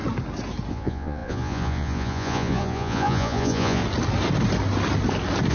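Wind buffeting the microphone in a low rumble, with faint voices about halfway through.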